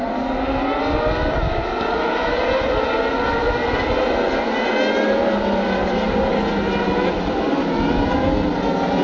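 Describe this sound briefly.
A pack of 600 cc racing motorcycles accelerating past together. Many engines overlap, their pitch climbing again and again as the riders run up through the gears.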